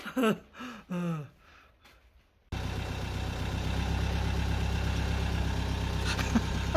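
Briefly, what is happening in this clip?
A Hymer motorhome's engine idling steadily.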